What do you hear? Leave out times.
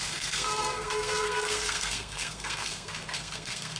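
Water gurgling as it drains through the joined necks of two plastic bottles in a homemade water clock, with small plastic beads in the water clicking and ticking against the plastic.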